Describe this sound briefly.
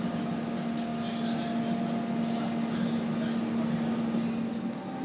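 Running noise heard from inside a moving electric passenger train: a steady hum over a rumble.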